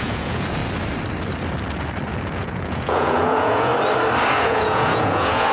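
Drag car rolling down the strip with its parachute out: a steady wind rush over a low engine rumble. About halfway through it switches abruptly to the louder, rougher rumble of drag-car engines running at the starting line.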